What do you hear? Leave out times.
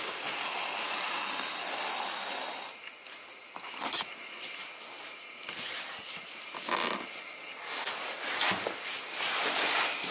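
A metal ruler and stiff card pattern sheets being slid and handled on a cutting mat.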